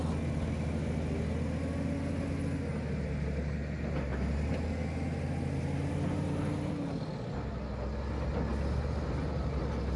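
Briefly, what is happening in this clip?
Caterpillar D7G crawler bulldozer's diesel engine running steadily at close range.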